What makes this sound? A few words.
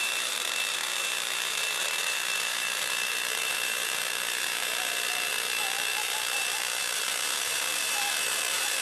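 Tesla coil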